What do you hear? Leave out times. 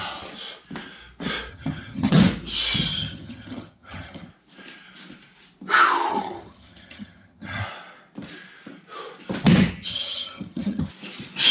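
Breakfall slap-outs on foam puzzle mats: hands, arms and body slapping and thudding down onto the mats.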